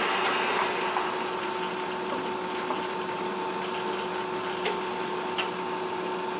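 Steady hum of a Baxter robot, with a brief rush of its arm motors as the arm moves at the start. A few faint clicks and taps of parts being handled follow.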